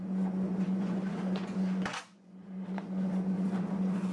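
Steady low-pitched mechanical hum with a noisy rush over it. About two seconds in a sharp click cuts it off briefly before it fades back in, and a fainter click follows a second later.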